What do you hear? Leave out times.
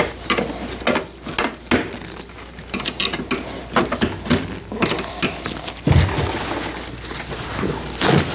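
Old, crumbling foam padding being cut and torn away from a bucket seat's metal spring frame with hand tools: irregular crackles, tearing, and clicks and scrapes of the tools and springs.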